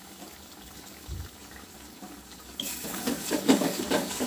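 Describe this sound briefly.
Spatula stirring and scraping chicken pieces through thick gravy in a metal kadai.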